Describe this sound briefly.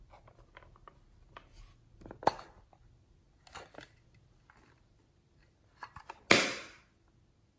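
A hard plastic case handled and opened and shut.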